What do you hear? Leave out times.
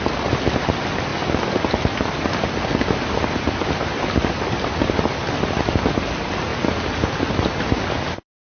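Heavy rain falling steadily on forest foliage and ground.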